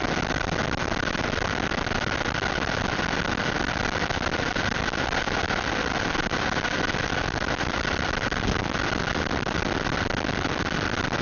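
RC Avanti model jet in flight, heard from on board: its power unit runs with a steady whine over loud wind rush, and a single sharp click about eight and a half seconds in.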